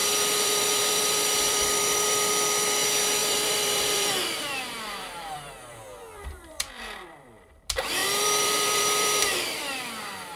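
Parkside cordless handheld vacuum cleaner switched on with a click, its motor running with a steady whine for about five seconds, then switched off and spinning down with falling pitch; it is started again about 7.6 s in, runs briefly and winds down again. It is running on a 20-volt battery of another brand wired to it through jumper leads, and the battery works in it.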